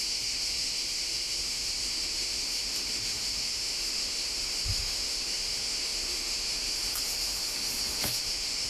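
Cicadas singing in a steady, continuous high chorus, with a few faint clicks.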